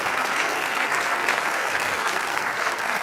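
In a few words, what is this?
applause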